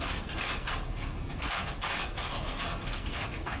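Aluminium foil crinkling and crackling in short, irregular bursts as it is pressed and rolled around a raw meat loaf by hand.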